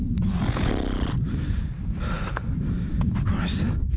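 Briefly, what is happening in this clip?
Wind buffeting the microphone as a low, steady rumble, with footsteps crunching in snow and a man's breathing close to the microphone.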